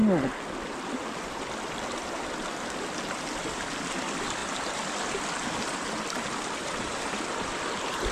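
Mountain creek rushing steadily over rocks. Just after the start a short, louder sound falls in pitch, and near the end the rushing breaks off abruptly.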